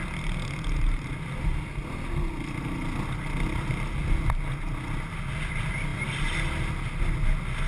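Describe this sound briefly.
Honda CRF450X dirt bike's engine running under load on a rough trail, with wind buffeting the microphone. Two sharp knocks stand out, one early and one later.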